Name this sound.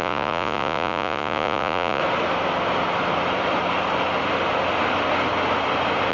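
car road noise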